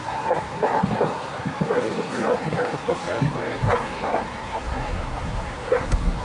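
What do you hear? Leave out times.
German Shepherd whining and yipping repeatedly while heeling: short pitched calls that slide up and down, coming in quick runs throughout.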